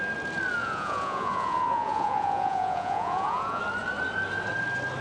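Siren wailing: a steady high tone that slowly falls, rises back and holds, then starts to fall again near the end, over outdoor background noise.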